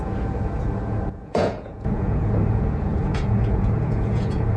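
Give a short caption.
Zucchini grated by hand on the fine side of a stainless steel box grater: quick rasping strokes in two runs, with a short pause between them. Before that, a couple of brief handling noises.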